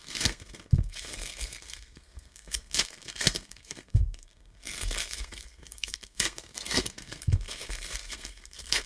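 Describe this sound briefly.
Foil wrappers of Prizm basketball card packs crinkling and tearing as they are ripped open and handled, with constant crackling and frequent low bumps.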